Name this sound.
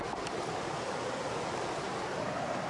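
stream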